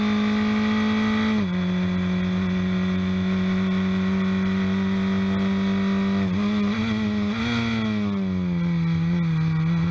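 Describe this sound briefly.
On-board sound of a Piper DL07 Formula F race car's Honda Fit four-cylinder engine at racing speed. It is held at steady high revs, with short dips at gear changes.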